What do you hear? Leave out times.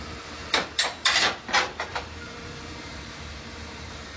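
Caterpillar 320D excavator's diesel engine running as it tracks up steel loading ramps onto a trailer.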